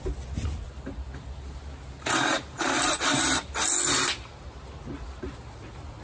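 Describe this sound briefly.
Cordless drill boring holes through a wooden board.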